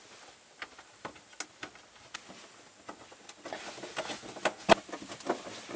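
Light clicks and taps of hand tools and the fuel pump access cover being handled and fitted. They are scattered at first, then busier with some rustling in the second half, with one sharp knock about five seconds in.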